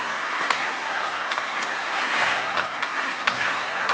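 Ice hockey play: skate blades scraping and carving on the ice, with scattered sharp clacks of sticks hitting the puck and the ice.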